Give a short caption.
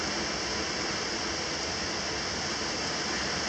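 Storm-force typhoon wind channelled between high-rise tower blocks, a loud, steady rush mixed with heavy rain.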